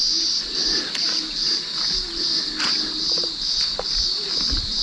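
Insect chorus in the summer bush: a high, steady drone pulsing about three times a second.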